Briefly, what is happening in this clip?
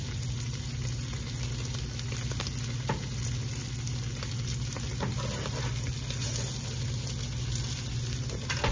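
Sandwiches sizzling steadily as they fry in butter in a skillet.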